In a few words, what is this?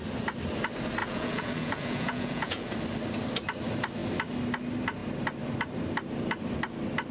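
turn indicator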